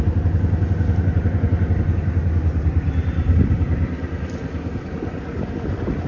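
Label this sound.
diesel locomotive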